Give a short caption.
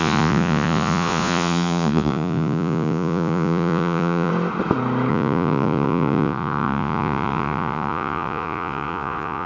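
A car engine revving hard.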